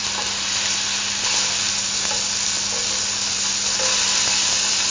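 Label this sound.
frying food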